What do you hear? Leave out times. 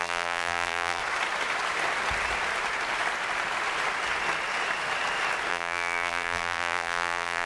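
Large audience applauding in a concert hall, steady and even.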